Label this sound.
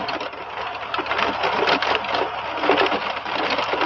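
rain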